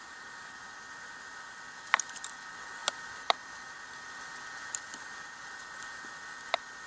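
Light handling of art materials on painted chalk blocks: a fan brush sweeps over them and black granules are sprinkled from a small plastic jar. The result is about five short, sharp clicks spread through, the loudest two about two and three and a half seconds in, over a faint steady hiss.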